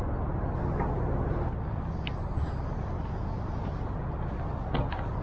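Steady low outdoor rumble, with a few short sharp clicks about two and a half seconds in and twice near the end.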